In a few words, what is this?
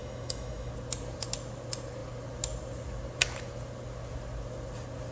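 computer mouse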